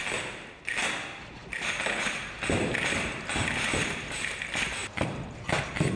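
Staged blaster shootout: an irregular run of sharp bangs and thuds, several close together, as shots and spark hits go off.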